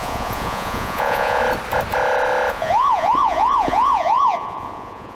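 Car-alarm siren: a rising hiss leads into a few steady blaring tones, then a fast up-and-down wail of about six rises and falls that stops about a second before the end.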